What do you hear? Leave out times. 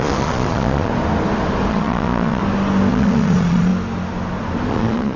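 Road traffic: a vehicle engine running steadily under traffic noise.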